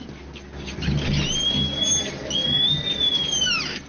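Two long, high whistled tones, each held about a second, the second one gliding down as it ends.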